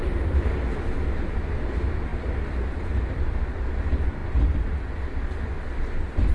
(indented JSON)
{
  "title": "Ln., Sec., Zhongyang N. Rd., Beitou Dist - Typhoon",
  "date": "2013-07-13 04:07:00",
  "description": "Strong wind hit the windows, Sony PCM D50 + Soundman OKM II",
  "latitude": "25.14",
  "longitude": "121.49",
  "altitude": "23",
  "timezone": "Asia/Taipei"
}